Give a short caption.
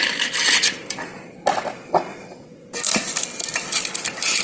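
Hands mixing and kneading a soft mashed potato and paneer kofta mixture in a stainless-steel bowl: squishing and rustling, with scattered clicks and knocks of the steel bowl.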